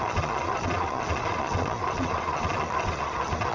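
Deutz diesel engine of a Gehl skid steer being cranked by its starter motor, turning over with a rapid uneven chug and a steady starter whine but not catching, because the fuel supply was left shut off. Near the end the cranking stops and the starter whine falls away.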